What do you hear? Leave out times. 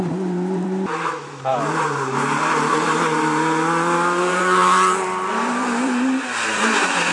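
Several rally cars driven flat out in succession, their engines revving hard and repeatedly climbing and dropping in pitch through gear changes.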